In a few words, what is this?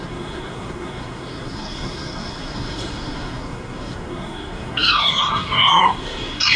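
pigeon wings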